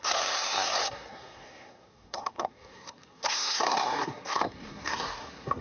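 Handheld power saw cutting a notch into a wooden beam, run in three short bursts of about a second each, with its motor's whine rising as it spins up at the start of the second burst.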